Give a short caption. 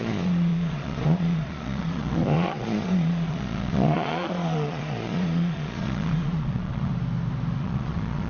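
Audi RS4 B8's 4.2-litre V8 through an Akrapovič exhaust, parked and free-revving.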